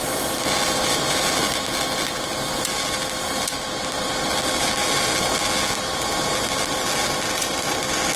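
TIG welding arc burning steadily on steel: an even hiss with a faint constant hum underneath and a few light clicks.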